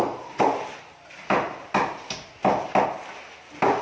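Hand hammer knocking on the concrete-block wall at the edge of a window opening: about eight sharp blows at an uneven pace, each ringing briefly in the bare room.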